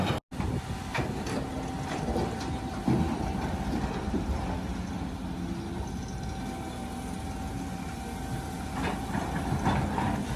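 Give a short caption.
Volvo EC350D crawler excavator's diesel engine and hydraulics working under load while its steel bucket digs into blasted rock, with stones clattering and scraping against the bucket.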